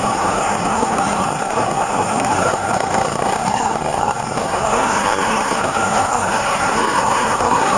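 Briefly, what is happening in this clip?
Motorcycle engine running at road speed under heavy wind noise on the onboard microphone.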